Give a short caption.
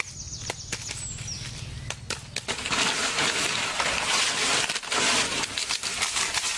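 Dry palm fronds, leaves and sticks being dragged, shaken and piled by hand.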